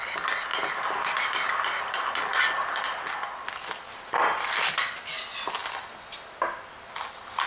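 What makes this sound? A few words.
cling film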